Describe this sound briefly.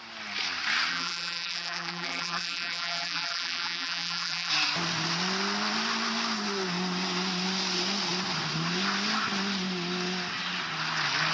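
Small rally cars driven hard on a tarmac course, one after another: engines revving high and dropping again and again through the gears and corners, with tyres squealing. The engine note changes abruptly a few times as one car gives way to another.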